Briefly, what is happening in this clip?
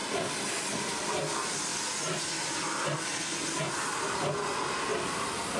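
GWR 1400 class 0-4-2T steam tank engine: after a quieter stretch of steady low hum.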